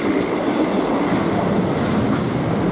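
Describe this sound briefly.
A passenger train passing over a level crossing.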